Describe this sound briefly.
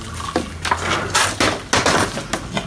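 Clear plastic cups being set down and moved about on a tabletop.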